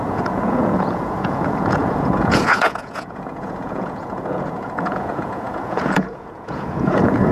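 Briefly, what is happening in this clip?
Steady outdoor background hum, like distant traffic.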